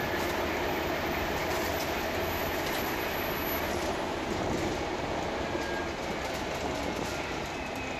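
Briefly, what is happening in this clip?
Scania K230UB OmniLink bus on the move, heard from inside the passenger saloon: a steady diesel engine drone and road noise.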